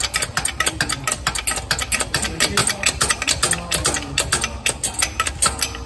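Rapid metallic clicking of a ratchet wrench worked in short quick strokes at the base of a hydraulic bottle jack. It stops about six seconds in.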